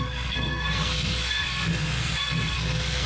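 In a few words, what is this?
steam locomotive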